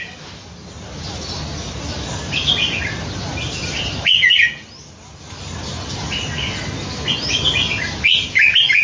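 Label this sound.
bulbul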